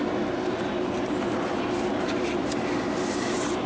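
Paracord rustling and sliding as a strand is worked through a Turk's head knot on a PVC pipe with a metal fid, faint against a steady low room hum, with a brief hiss of cord being drawn through near the end.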